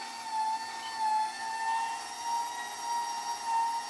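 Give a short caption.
KitchenAid stand mixer running its food grinder attachment, grinding cubed ham.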